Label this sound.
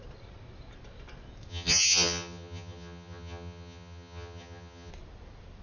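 lovebird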